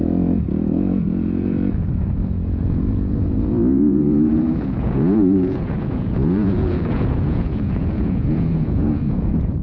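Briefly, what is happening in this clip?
Motocross dirt bike engine revving hard as the rider works the throttle around a dirt track, its pitch climbing and falling several times.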